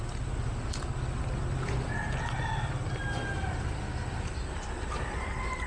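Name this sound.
rooster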